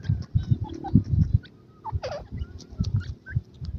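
Grey francolins giving short, soft chirps and squeaky call notes while foraging, with a run of low thuds in the first second and a half.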